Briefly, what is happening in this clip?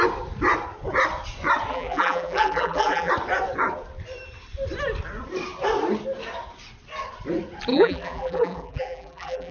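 Several dogs barking.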